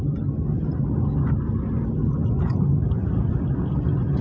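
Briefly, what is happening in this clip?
Steady low rumble of engine and road noise heard from inside the cabin of a Suzuki Swift driving along a road.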